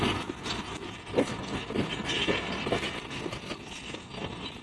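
Awam Express passenger coaches rolling past on the adjacent track: a steady rumble of wheels on rails, broken by irregular clacks as the wheels cross rail joints, a little louder at the start.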